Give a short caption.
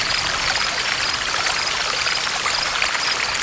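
Small stream trickling over rocks, a steady babble of water.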